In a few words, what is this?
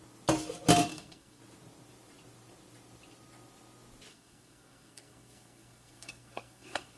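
kitchen tap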